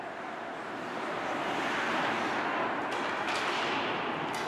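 Ice hockey game noise in a rink: a steady wash of skating and play that swells about a second in, with a few sharp knocks in the second half.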